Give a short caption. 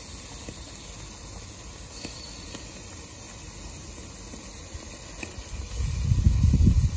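Chicken drumsticks and pork belly sizzling on a mesh grate over charcoal, a steady hiss. A few low rumbles come through.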